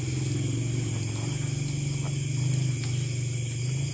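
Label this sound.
engine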